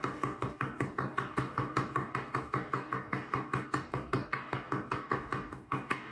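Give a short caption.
A cleaver chopping repeatedly on a wooden cutting board, mincing soft food.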